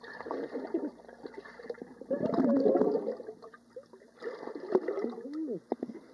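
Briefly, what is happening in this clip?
Muffled underwater splashing and bubbling from swimmers moving through a swimming pool, heard through a waterproof camera's housing, swelling and fading in surges.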